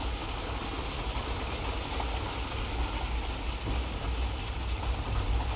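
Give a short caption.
Light rain falling steadily, a dense patter of fine drops over a low rumble.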